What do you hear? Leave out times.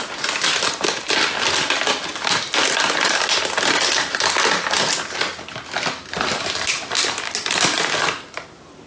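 Crinkly plastic snack-bag packaging being handled and pulled open, with dense crackling and crinkling.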